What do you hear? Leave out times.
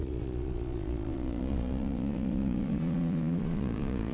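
Aprilia Tuono V4 Factory's V4 engine under racing load, its pitch climbing through the revs and dropping sharply at each upshift.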